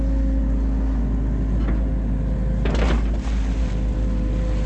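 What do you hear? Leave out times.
New Holland Kobelco E 50.2 mini excavator running steadily from inside the cab, with a steady whine over the engine.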